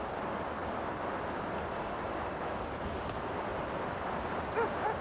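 Crickets chirping: a high, steady trill pulsing about four times a second over faint low background noise.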